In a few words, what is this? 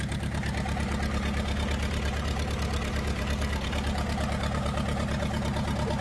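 tractor engine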